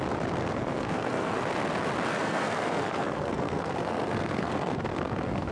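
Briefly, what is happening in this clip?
Steady, loud wind and road noise from a car moving at speed, with wind rushing over the microphone.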